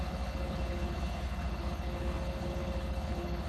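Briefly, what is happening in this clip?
MBTA HSP-46 diesel-electric locomotive running steadily at a standstill with its commuter coaches, a deep engine hum under a faint tone.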